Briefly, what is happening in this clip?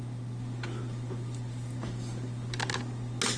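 A few light clicks from a computer mouse and desk over a steady low hum.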